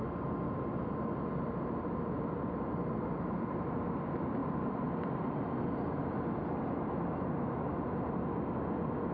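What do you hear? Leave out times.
Jet airliner cabin noise in flight: the steady roar of the turbofan engines and airflow, with a thin steady whine running through it.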